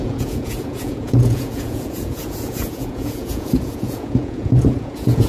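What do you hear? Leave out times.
Bristles of a paintbrush scrubbing over the plastic body and chuck of a rotary hammer drill, a steady scratchy rubbing.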